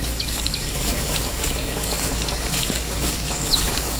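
Forest ambience: a steady low wind rumble on the microphone with a scatter of short, high chirps from small birds, one rising chirp near the end.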